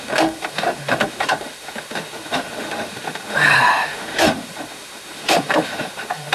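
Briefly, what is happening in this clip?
Plastic dash trim bezel of a 2004 Chevy Silverado being pressed back into place by hand: a series of sharp clicks and knocks as the trim clips snap home.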